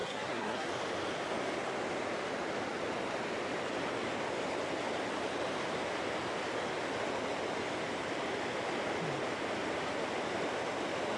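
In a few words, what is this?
flowing water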